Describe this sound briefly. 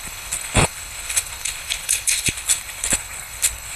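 Small spring-action thread snips cutting woollen yarn.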